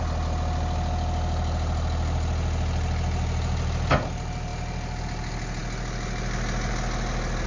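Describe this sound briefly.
Komatsu D85EX-15 bulldozer's six-cylinder diesel engine idling steadily.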